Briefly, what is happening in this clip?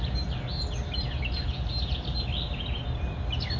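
Small songbirds chirping and twittering in many quick, high calls, in clusters that come and go, over a steady low background rumble.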